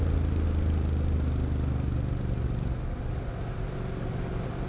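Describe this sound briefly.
Triumph Street Scrambler 900's parallel-twin engine through Zard exhaust pipes, under way on the road.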